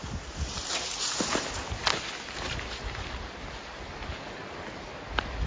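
Footsteps on a gravel and dirt mountain trail: irregular walking steps with soft thumps and occasional sharper scuffs.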